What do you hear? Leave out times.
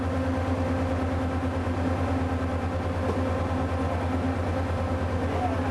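Steady low drone of a ship's engines and machinery heard on deck.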